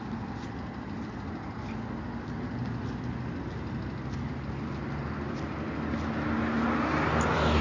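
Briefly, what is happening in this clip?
Road traffic on a multi-lane city road: a steady hum of motor vehicles.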